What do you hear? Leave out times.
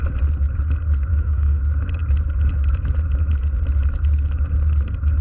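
Steady low wind rumble and rolling vibration picked up by an action camera's microphone on a mountain bike riding over a gravel track.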